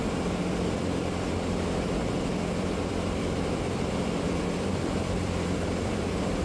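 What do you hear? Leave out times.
A ferry's engine running steadily under way, over the rush of its churning wake and wind on the water.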